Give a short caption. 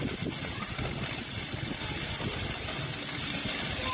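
Oxy-fuel cutting torch hissing steadily as it cuts through steel plate, with irregular crackling from the molten metal and sparks.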